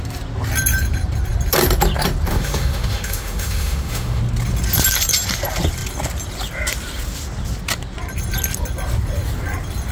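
Small metal hardware jingling and clinking during a dog walk, over low rubbing and handling noise, with one sharp knock about one and a half seconds in.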